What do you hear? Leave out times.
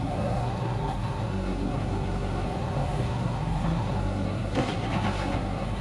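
Diesel engines of a JCB 3DX backhoe loader and a Mahindra Arjun 605 tractor running steadily at close range, with a few short clanks as the backhoe works.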